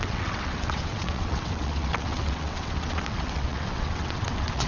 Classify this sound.
Soundscapes > Other